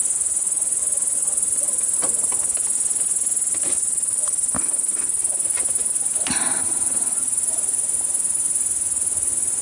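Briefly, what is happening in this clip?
Steady, high-pitched chirring of an evening insect chorus in the grass.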